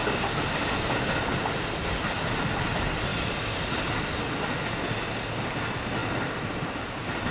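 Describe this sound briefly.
KiHa 11 series diesel railcars running slowly through a curve over pointwork, the noise easing as the train draws away.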